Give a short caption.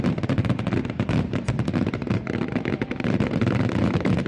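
Aerial fireworks shells bursting in a dense, unbroken barrage: booms and crackles packed closely together, loud and without let-up.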